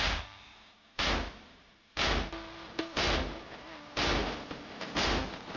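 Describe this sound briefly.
Matam.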